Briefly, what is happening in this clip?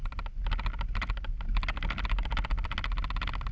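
Wind rumbling over the microphone of a moving, vehicle-mounted camera, over the steady whine of a small vehicle's motor. The whine fades out and comes back a few times.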